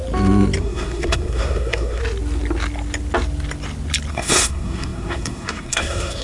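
Close-miked chewing with many sharp crunches: a mouthful of crispy Thai fried pork belly (moo krob) being chewed.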